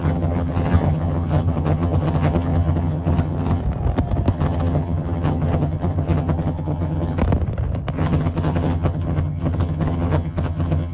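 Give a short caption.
Aerial fireworks display at full barrage: a dense, unbroken string of shell bursts and crackling over a steady low rumble.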